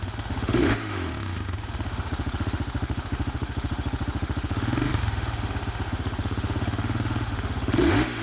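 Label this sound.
motorcycle engine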